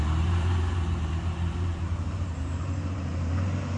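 A heavily loaded truck's diesel engine running steadily under load as it climbs a steep incline, a low, even drone.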